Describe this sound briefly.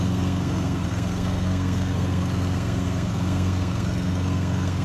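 Walk-behind lawn mower's small engine running steadily just after being started on a newly fitted carburetor.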